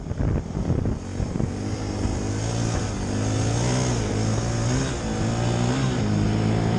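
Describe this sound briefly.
Hisun 450cc ATV's single-cylinder engine running under way, its pitch rising and falling with the throttle.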